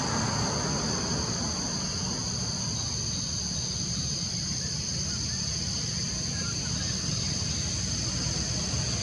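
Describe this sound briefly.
Steady insect chorus in tropical forest: a continuous high-pitched drone on two close pitches, over a low background rumble.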